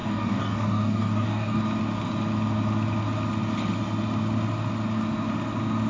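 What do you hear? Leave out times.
New Holland tractor engine running steadily while it pulls and drives a Lely round baler working along a row of cut grass.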